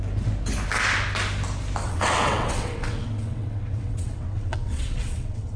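Footsteps crunching on paint flakes and rubble on a corridor floor, with two louder crunching steps about a half and two seconds in and a few faint clicks of debris later, over a low steady hum.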